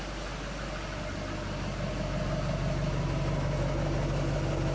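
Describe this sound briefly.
Truck engine running, heard close at the exhaust tailpipe.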